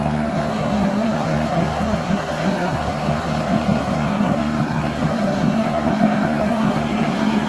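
Johnson 4 hp Seahorse two-stroke twin-cylinder outboard running steadily, with water churning in the test tank around its leg.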